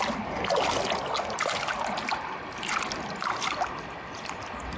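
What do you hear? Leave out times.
Irregular small splashes and water sloshing from a hooked trout thrashing at the surface in shallow water while being played on a line.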